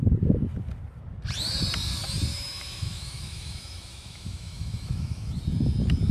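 The Z-9 toy drone's small electric motors spin up with a sudden high-pitched whine about a second in as it lifts off. The whine holds steady and slowly fades as it flies away, and a low rumbling noise comes back near the end.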